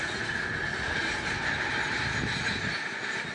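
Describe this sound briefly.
Shantui crawler bulldozer on the move, its steel tracks squealing and clanking steadily over the running diesel engine.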